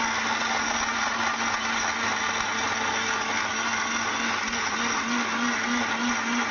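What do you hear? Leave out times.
Electric mixer grinder running at speed in its steel jar, grinding muskmelon chunks with peanuts, cashews and sugar.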